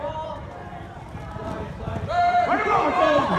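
Several people shouting from the sidelines during a football play, quiet at first, then swelling into loud overlapping yelling about two and a half seconds in.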